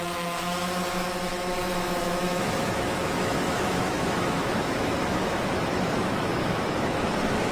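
DJI Phantom 3 quadcopter's propellers whining steadily close overhead as it carries the bait rig out. About two and a half seconds in, the whine fades under a loud, even rush of surf and wind as the drone flies away.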